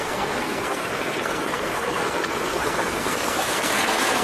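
Water rushing steadily, from ground liquefaction during the earthquake; it swells a little near the end.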